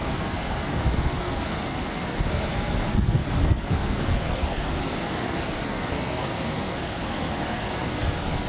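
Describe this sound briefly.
Wind rushing and buffeting the microphone over a steady roar of heavy ocean surf.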